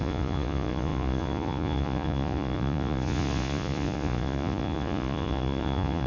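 Bombardier Innovia APM 300 automated people mover running on its rubber tyres along the guideway, heard from inside the car: a steady rumble with a constant low hum and a faint high whine. A brief hiss comes about halfway through.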